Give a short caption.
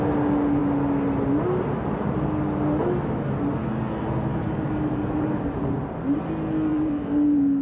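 Porsche 997 GT3 RS Mk2's naturally aspirated 3.8-litre flat-six, heard from inside the cabin under hard acceleration. It climbs in pitch through the gears.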